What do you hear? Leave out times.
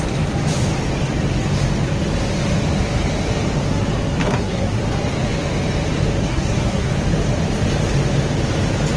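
Steady low machinery rumble and hum, with a few light clicks scattered through it.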